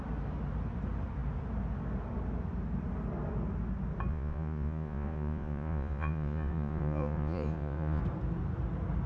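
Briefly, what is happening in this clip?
Steady low outdoor background rumble with a few short, light metallic clinks from kettlebells moved through floor chest flies.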